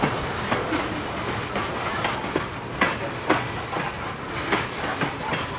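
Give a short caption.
A Vermont Rail System freight train's cars rolling past: a steady rumble of steel wheels on rail, with clickety-clack and many sharp clanks as the wheels cross rail joints.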